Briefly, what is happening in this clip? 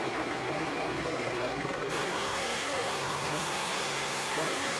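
Homelite XL Automatic two-stroke chainsaw running on its test run after reassembly. The throttle is blipped in several bursts so the revs climb and fall.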